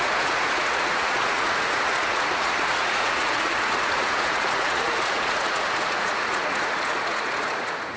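Wedding guests applauding, a loud, dense clapping that fades out near the end.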